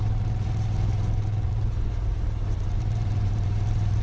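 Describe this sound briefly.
Moto Guzzi V7 Special's 850 cc air-cooled V-twin engine running steadily at cruising speed.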